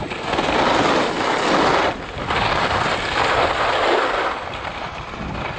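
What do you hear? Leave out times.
Skis carving turns on groomed, packed snow.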